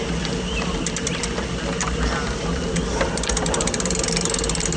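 Bicycle rolling on asphalt with a low steady hum, and a rapid ratchet-like clicking of the freewheel for about a second past the middle, as when coasting.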